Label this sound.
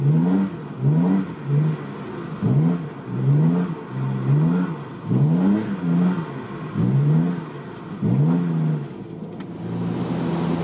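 car engine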